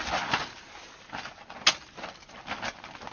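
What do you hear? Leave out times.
Rustling and knocking of hands working over a fire pit of split kindling on a straw floor as the fire is lit and tended, with a few loud sharp knocks.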